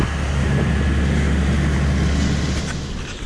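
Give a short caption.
Fishing boat running at speed through waves: a steady low engine drone under rushing spray and wind buffeting the microphone, starting abruptly.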